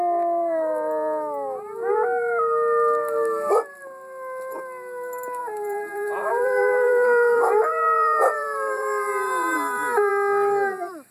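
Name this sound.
dog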